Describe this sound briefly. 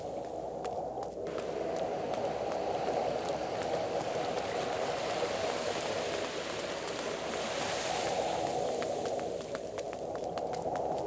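Sea waves washing on a beach: a steady rushing that swells gently now and then.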